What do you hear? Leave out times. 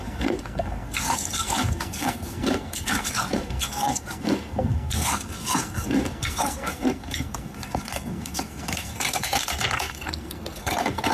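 Hard ice cubes being bitten and crunched, and clinking and grinding against each other as they are worked loose from a frozen cluster: a dense, uneven run of sharp cracks and clicks.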